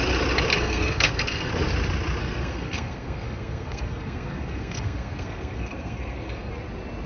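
Street ambience with a low traffic rumble, swelling in the first two seconds as a vehicle passes, and a few light clicks.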